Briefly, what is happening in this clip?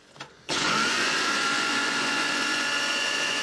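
A few light clicks and knocks of handling the gadget.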